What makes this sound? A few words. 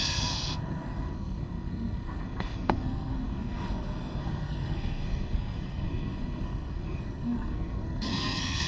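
ambient noise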